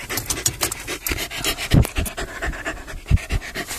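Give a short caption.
Corgi panting.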